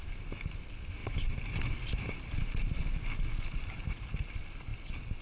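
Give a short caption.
Cube Fritzz 180 full-suspension mountain bike on 27.5-inch wheels riding fast downhill on a dirt trail, heard through a GoPro: a continuous low rumble of tyres on dirt with frequent sharp knocks and clatters as the bike hits bumps.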